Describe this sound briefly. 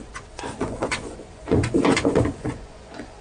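Hands handling a CRT television's plastic back cover: scattered light clicks and knocks of plastic.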